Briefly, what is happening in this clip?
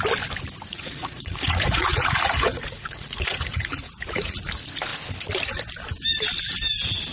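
Canoe paddle strokes in calm river water: irregular dips and splashes, with water trickling and dripping off the blade between strokes.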